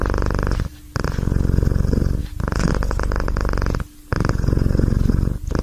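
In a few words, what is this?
cat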